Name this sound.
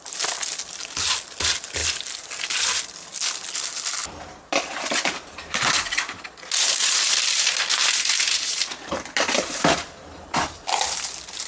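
plastic gloves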